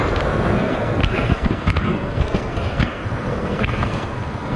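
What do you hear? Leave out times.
Whitewater rapids rushing and splashing around a kayak, with water and wind buffeting the microphone. A scattering of sharp knocks and splashes breaks through the steady rush.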